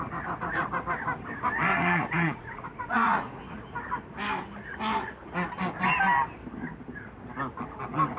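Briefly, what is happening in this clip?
Domestic African and Toulouse geese honking in short calls, a few loud ones standing out above softer calls in between.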